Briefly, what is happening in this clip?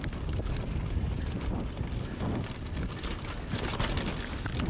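Wind buffeting an action camera's microphone on a mountain bike descending a dirt downhill trail at speed, over the rumble of tyres on dirt and scattered knocks and rattles from the bike.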